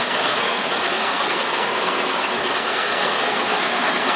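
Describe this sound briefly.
Rice combine harvester running steadily under load, its engine and cutting and threshing works droning as it harvests partly flattened rice.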